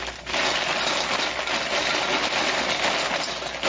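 Dried red chili peppers rustling and crackling as gloved hands toss them with a damp towel in a stainless steel bowl, the brittle pods clicking against the metal. It starts about half a second in and keeps on steadily until just before the end.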